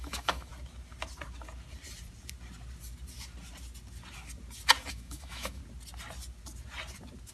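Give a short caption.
Light scraping, rubbing and small clicks of a mannequin's arm being screwed onto its torso.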